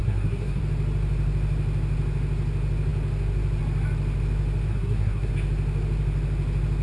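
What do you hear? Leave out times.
Steady low drone of a work vessel's engines and machinery, heard on deck, unchanging throughout.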